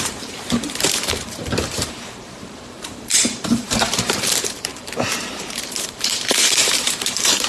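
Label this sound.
crinkling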